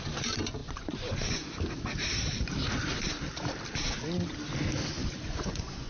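Scattered knocks and clatter of gear being handled on a small fishing boat's deck, over wind noise on the microphone and a low rumble. A short voice sound comes about four seconds in.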